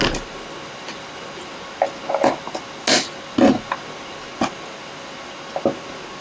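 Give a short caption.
Irregular sharp clicks and knocks as the retaining clips on the back of a picture frame are pressed down with a small hand tool.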